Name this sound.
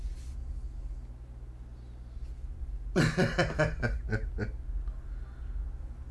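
laughter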